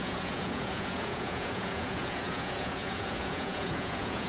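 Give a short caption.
A steady noisy rumble and hiss.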